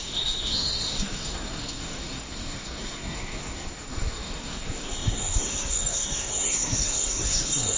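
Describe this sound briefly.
Songbirds singing over the steady hiss of a trail camera's microphone: high, thin warbled phrases early on.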